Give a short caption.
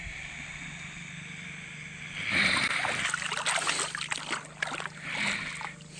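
A worn-out man's heavy, snorting breaths.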